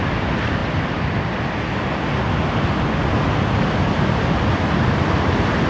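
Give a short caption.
Waves breaking and washing up on a sandy shore.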